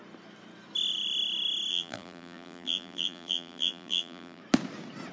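A high whistle blown in one long blast, then five short blasts in quick succession. Near the end a single aerial firework shell bursts with a sharp bang.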